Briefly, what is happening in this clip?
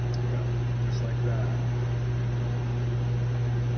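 Mr. Heater Big Maxx MHU50 gas unit heater running, its combustion air blower humming steadily.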